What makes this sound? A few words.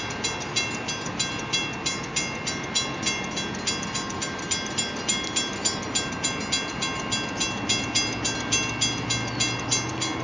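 crossing bell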